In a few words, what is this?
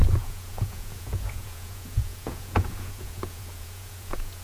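knocks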